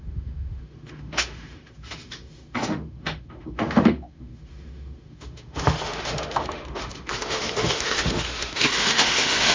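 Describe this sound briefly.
Scattered knocks and clicks as the espresso press's lever and frame parts are handled.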